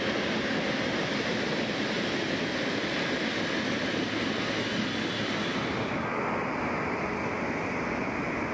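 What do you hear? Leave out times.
Jet airliner engines running at taxi power, a steady rumble and hiss.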